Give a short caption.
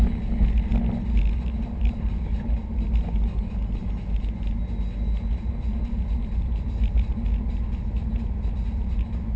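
Steady low drone of road and engine noise heard inside the closed cabin of a 2011 Subaru STI, with the air conditioning running.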